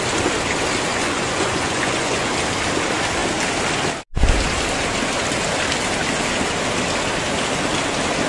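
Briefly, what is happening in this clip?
Heavy rain falling steadily on foliage and earth, an even hiss.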